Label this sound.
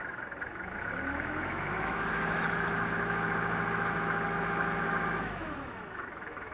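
forklift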